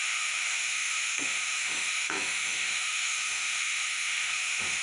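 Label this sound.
frying pan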